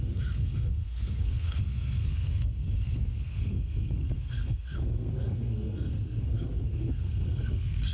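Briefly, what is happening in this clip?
A bird calling out of sight.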